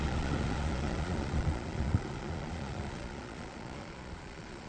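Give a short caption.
Sea waves breaking and washing over a rocky shore.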